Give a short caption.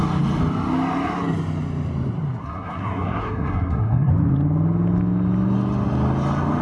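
Turbocharged classic Ford F-series pickup driving an autocross run, its engine revving up and dropping back several times as it accelerates and slows for the turns.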